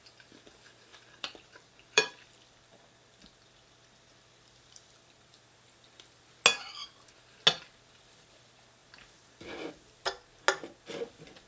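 Metal cutlery clinking and scraping against a ceramic bowl as food is scooped up: a few sharp, spaced-out clinks, then a quick cluster of knocks and a short scrape near the end as the utensil is set down in the bowl.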